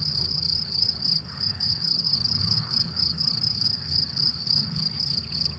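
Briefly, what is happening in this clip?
An insect stridulating in a meadow: a steady high-pitched chirring with a fast, even pulse.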